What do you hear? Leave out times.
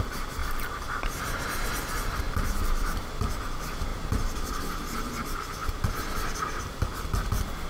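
Stylus nib tapping and stroking on the surface of a Wacom Cintiq pen display: a quiet, irregular run of small ticks and scratchy strokes.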